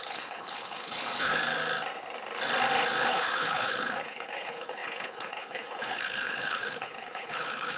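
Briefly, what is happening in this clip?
Hand scraper cutting the face of a wooden flywheel mould spinning on a lathe, a continuous loud rasping scrape over the running machine, as the mould is faced down to depth. The cutting noise breaks off briefly a few times as the tool eases off the wood.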